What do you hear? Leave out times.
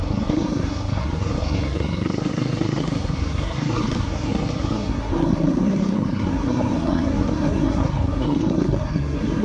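A vehicle engine running continuously, its pitch rising and falling with the throttle.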